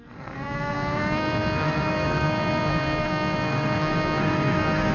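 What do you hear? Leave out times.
Electric motor and propeller of a Swift 2 RC flying wing running at steady power in a climb.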